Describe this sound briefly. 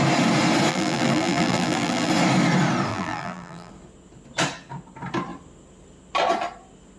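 Mustard seeds dropped into hot oil in a kadai.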